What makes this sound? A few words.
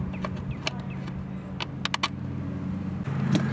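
hand tools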